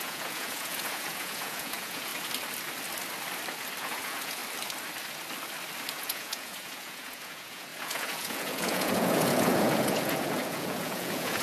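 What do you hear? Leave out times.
Heavy rain falling steadily in a thunderstorm.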